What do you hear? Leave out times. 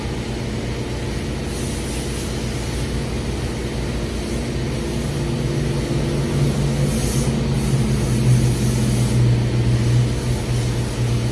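Steady low drone of car wash machinery, heard through a window pane.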